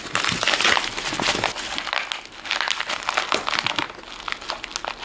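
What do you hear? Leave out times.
A beagle tearing open a wrapped pet-treat package: dense crinkling and ripping of the wrapping in uneven bursts.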